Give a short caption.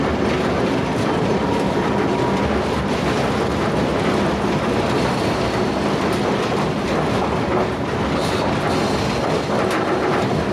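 Inside an old Tosaden 200-series street tram (car 205) under way: a steady rumble of steel wheels on the rails, with irregular clicks and knocks over rail joints and an occasional faint whine.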